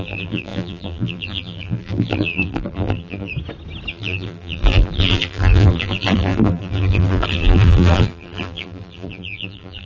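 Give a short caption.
A brood of Wyandotte chicks peeping without pause, many short high calls overlapping.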